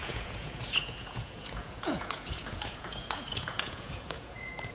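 Table tennis rally: the plastic ball clicking sharply off the rackets and the table in quick back-and-forth strokes, with a few short squeaks of shoes on the court floor.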